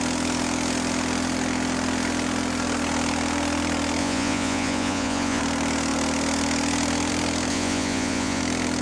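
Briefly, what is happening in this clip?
Engine of a vehicle towing a sled on a snowy road, running steadily at an even pitch.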